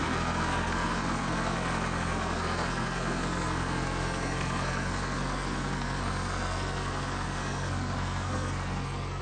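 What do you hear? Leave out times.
Tractor engine running steadily while it pulls a three-row plastic-mulch bed shaper.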